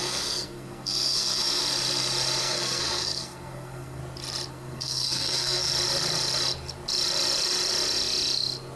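Parting tool cutting into a spinning spalted western maple blank on a Laguna wood lathe: a steady high hiss of the cut that breaks off briefly about five times as the tool is eased in and out, over the steady hum of the lathe motor.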